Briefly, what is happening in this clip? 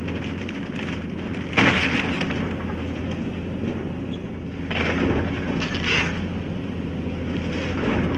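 Heavy diesel machinery running steadily at a demolition site.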